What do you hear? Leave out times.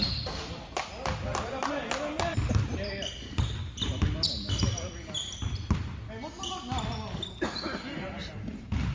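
Basketball bouncing on a hardwood gym floor, in repeated thuds, with short high sneaker squeaks and players' voices in the background.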